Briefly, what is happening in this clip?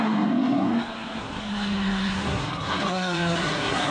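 Ford Escort RS1600 rally car driven hard: the engine revs up again and again, its pitch dropping at each gear change, over the hiss and spatter of tyres on mud and gravel. Several passes follow one another.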